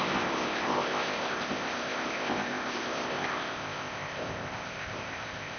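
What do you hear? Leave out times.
Ryko SoftGloss XS rollover car wash spraying water and spinning its cloth brushes over a car.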